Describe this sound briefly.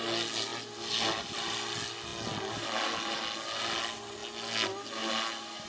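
Radio-controlled model helicopter flying overhead: a steady mechanical drone from its power unit and rotor, with repeated whooshing swells from the blades as it manoeuvres.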